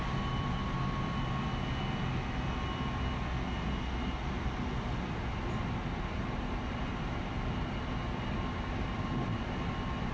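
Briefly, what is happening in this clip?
Meitetsu 3100-series electric train running, heard from inside car 3204: its Toshiba IGBT-VVVF inverter and traction motors give steady high tones over the rumble of the wheels on the rails.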